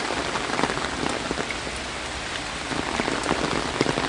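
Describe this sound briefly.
Rain falling steadily on tropical foliage and a wet paved path, with many separate drop hits close by.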